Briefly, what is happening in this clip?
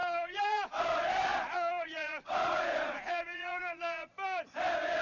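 Many male voices chanting a military cadence in unison, loud and shouted, in a steady rhythm.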